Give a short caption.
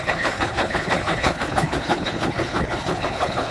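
150 HP Case steam traction engine working hard under load, pulling a 24-bottom plow.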